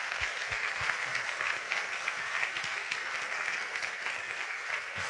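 An audience applauding, a dense, steady clapping that eases off slightly near the end.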